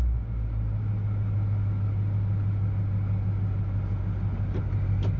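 Engine and drivetrain of a Lexus LX570-based Dakar rally car running, heard inside its stripped cabin as it drives on dirt: a steady low drone that eases about half a second in, with a couple of sharp knocks near the end.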